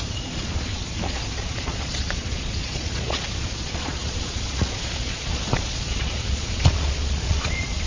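Forest ambience on a walk: a steady high hiss, with scattered light clicks and crackles of footsteps on the track and a few short, high bird notes.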